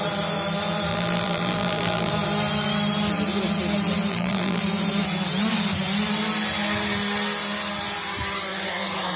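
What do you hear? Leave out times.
DJI Mavic quadcopter's propellers buzzing loudly while it hovers close by, a steady whine of several tones wavering slightly in pitch.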